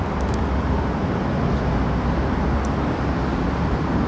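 Steady outdoor urban background noise, a low, even rumble typical of distant road traffic, with a couple of faint, brief high chirps.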